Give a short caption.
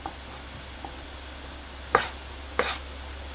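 Chef's knife slicing pickled gherkins on a wooden chopping board: scattered sharp knocks of the blade on the board.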